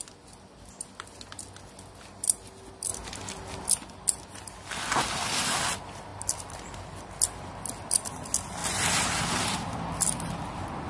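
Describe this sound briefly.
Hands pressing and patting wet, concrete-soaked fabric over a planter form: scattered sharp clicks and soft squishing.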